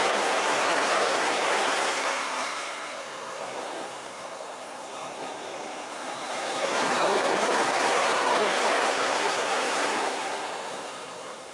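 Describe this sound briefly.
Ocean surf breaking on a beach.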